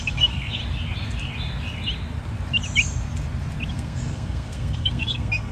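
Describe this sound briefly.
Brahma chicks peeping continually, many short high chirps overlapping one another, over a low steady rumble.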